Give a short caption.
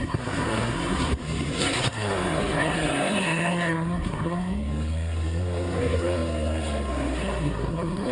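Car engine revving up and falling back again and again under hard throttle, with tyres skidding and squealing as the car drifts.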